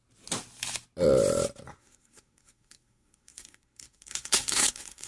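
A cardboard trading-card hobby box being opened and its foil packs handled. A short, rasping tear comes about a second in, then light clicks, then a louder crinkle of foil wrappers near the end.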